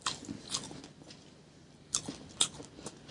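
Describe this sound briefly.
Close-miked chewing and crunching of crisp-coated fried fish, with sharp bites and wet mouth clicks.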